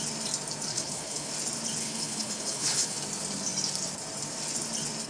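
Banana pieces frying in a pan of hot oil: a steady sizzle.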